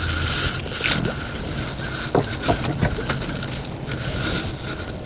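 Clicks and knocks from a spinning rod and reel being handled in a boat, over a steady hiss. The sharpest knocks come about halfway through and again near the end.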